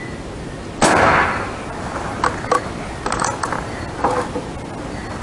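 A Beeman QB Chief .22 PCP air rifle fires once, a sharp report about a second in. Several sharp metallic clicks follow as the bolt is worked for the next shot.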